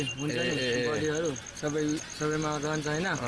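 A person's voice with long, level-pitched syllables, at the same loudness as the talk around it; the speech recogniser picked out no words.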